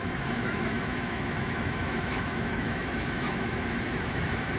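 Traub TNL-26 CNC Swiss-type lathe running a small-drill pecking cycle: a steady machine din with a thin, high, steady whine that sets in just after the start.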